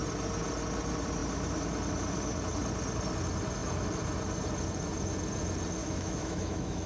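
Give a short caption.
MAZ-203 city bus driving, heard from inside the cabin: a steady low engine and drivetrain drone with road noise.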